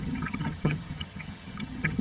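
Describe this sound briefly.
Water slapping against a fishing kayak's hull as a low, uneven rumble, with bunches of short clicks and knocks from the rod, reel and boat as a fish is fought on the line.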